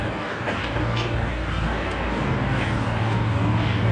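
A steady low engine hum that grows slightly louder, with a few faint clicks over it.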